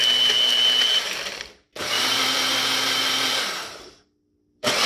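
An 850-watt Airpher personal bullet blender blending frozen berries, bananas, nuts and milk in short runs of about two seconds, the cup pressed down and released three times. Each run is a steady high whine over the motor hum, starting abruptly and winding down when the cup is released.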